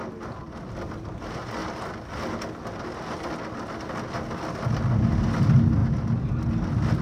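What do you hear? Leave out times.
Heavy thunderstorm rain pouring steadily.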